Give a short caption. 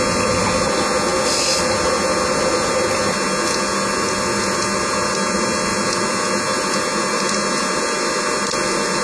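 A steady hum made of several even tones.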